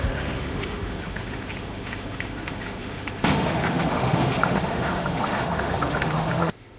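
Braised pork simmering in its sauce in a pot, a steady bubbling hiss full of small pops. It gets louder about three seconds in and cuts off suddenly near the end.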